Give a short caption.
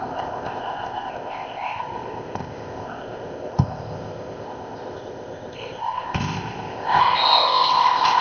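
Indoor arena ambience between volleyball rallies: a volleyball bouncing on the court floor in scattered knocks over a murmur of crowd voices.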